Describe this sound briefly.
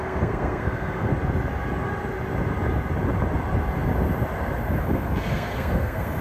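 Passenger train running, heard from an open carriage window: steady rumble and rapid clatter of wheels over the track.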